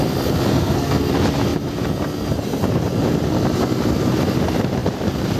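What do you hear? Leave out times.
Motorcycle engine pulling away and accelerating through the gears.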